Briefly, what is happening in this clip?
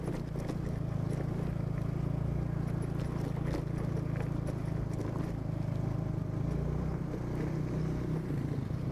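Motor scooter riding along a dirt road at a steady speed: the small engine running with wind and road noise mixed in.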